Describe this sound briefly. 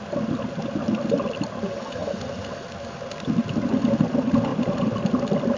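Scuba diver breathing through a regulator underwater.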